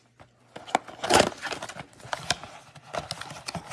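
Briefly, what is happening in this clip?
Foil wrappers of Panini Absolute Football trading-card packs crinkling and being torn open by hand, in bursts.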